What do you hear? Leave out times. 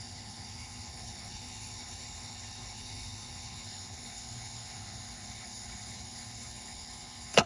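Volvo Penta SX-A power trim/tilt pump motor, a small brushed 12-volt DC motor, running free with a steady electric hum: the motor spins, so it still works.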